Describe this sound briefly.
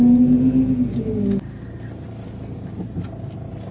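Car engine at high revs.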